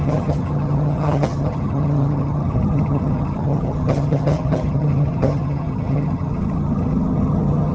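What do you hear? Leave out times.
Ford Mustang GT's 5.0 V8 heard from inside the cabin, revving up under throttle several times. On lift-off the exhaust crackles and pops, the sound of a burble (pops-and-bangs) tune that engages between about 3,000 and 5,000 rpm.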